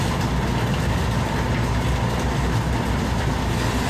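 Handheld garment steamer running steadily, a continuous hiss and low hum as it steams a pair of linen pants.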